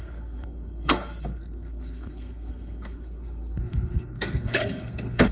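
Handling noises from barbecue prep: a single knock about a second in, then several sharp metallic clanks and knocks at an offset smoker's open charcoal firebox.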